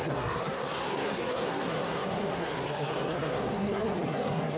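A pack of Super Late Model stock cars racing around an oval, their V8 engines blending into a loud, steady drone whose pitch wavers slightly as the cars pass.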